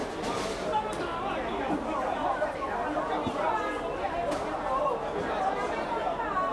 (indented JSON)
{
  "title": "三重果菜市場, New Taipei City, Taiwan - wholesale market",
  "date": "2012-03-08 06:05:00",
  "description": "Fruits and vegetables wholesale market\nSony Hi-MD MZ-RH1 +Sony ECM-MS907",
  "latitude": "25.07",
  "longitude": "121.49",
  "altitude": "6",
  "timezone": "Asia/Taipei"
}